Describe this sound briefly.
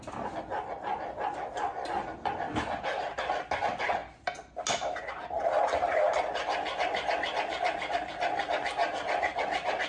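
A spoon beating thick chocolate glaze in a stainless steel saucepan: quick, even strokes scraping and knocking against the pan.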